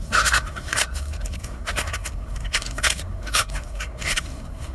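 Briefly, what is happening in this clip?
Pliers snipping and stripping electrical wire, with clicks from handling a plastic switch-socket plate.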